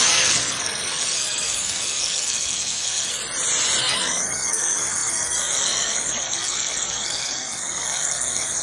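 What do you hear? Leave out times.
AR630-TSS pressure washer's high-pressure water jet spraying onto a stainless steel kitchen exhaust hood and plastic sheeting, rinsing off foamed degreaser.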